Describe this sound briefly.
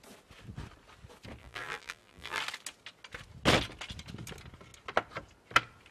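Wooden plank door of a log cabin being worked and pushed shut: scattered knocks, scraping and rattling.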